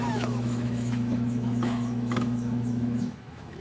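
Car seatbelt warning sounding as a steady low tone, then cutting off suddenly about three seconds in as the seatbelt buckle is latched: the warning circuit now senses the belt is fastened. A short high gliding call rises and falls near the start.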